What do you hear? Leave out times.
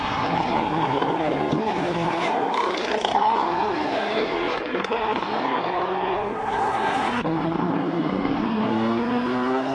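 High-horsepower muscle cars accelerating hard one after another, engines revving up in rising sweeps with the pitch dropping at each gear change.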